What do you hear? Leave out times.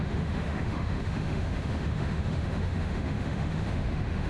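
Covered hopper cars of a freight train rolling past on the track: the steady noise of steel wheels running on the rails.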